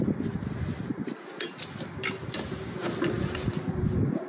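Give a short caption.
Sharp metal clinks of a 19 mm offset box-end wrench knocking against the engine and settling onto the hex of a newly threaded coolant temperature sensor, over the soft rustle of gloved hands working.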